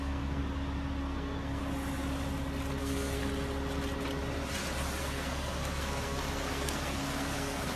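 Ready-mix concrete truck running steadily during a pour, its engine giving a constant low drone with a steady hum over it while the McNeilus mixer drum turns. A rushing noise grows louder about four and a half seconds in.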